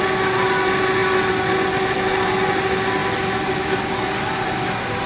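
Metal lathe running while a turning tool skims the burnt copper commutator of a DC series motor's armature. Steady machine noise with a high whine from the cut, easing off about four seconds in.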